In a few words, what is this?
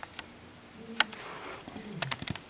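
plastic toy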